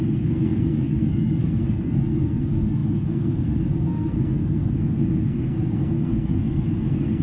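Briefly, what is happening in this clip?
Steady low rumble of engine and airflow noise inside the cabin of a Boeing 777-300ER airliner on its descent.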